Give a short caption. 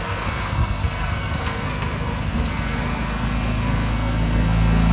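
Dump truck's diesel engine running steadily.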